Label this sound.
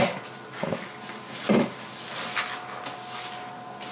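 broom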